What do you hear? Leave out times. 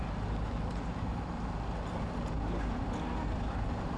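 Steady low rumble of city background noise outdoors.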